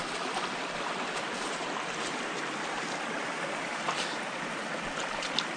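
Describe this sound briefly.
Flowing stream water, a steady even rush, with a few faint sharp clicks.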